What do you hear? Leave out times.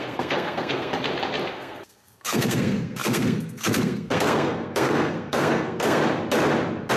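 Machine-gun fire in combat: a steady din of gunfire.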